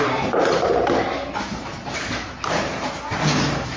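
Small objects being handled, shifted and knocked together while someone rummages for an item, with two sharp knocks in the first second followed by irregular rustling and clatter.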